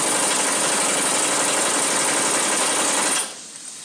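Pneumatic impact wrench tightening the mounting bolt of a new lower control arm: it spins up, runs steadily, then cuts off about three and a half seconds in.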